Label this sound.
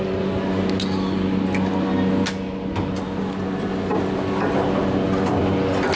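elevator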